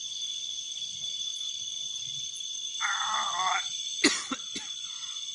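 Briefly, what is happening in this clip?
Steady chorus of night insects chirring.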